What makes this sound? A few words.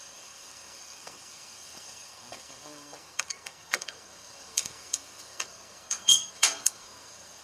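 handling noise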